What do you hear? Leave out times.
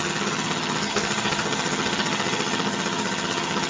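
BSA B44 441 cc single-cylinder four-stroke engine running steadily on a little throttle just after being kick-started, its carburettor not yet set up.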